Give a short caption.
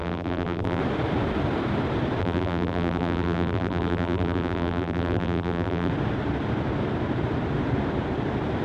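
Breaking ocean surf: a steady, unbroken rushing noise with no separate events.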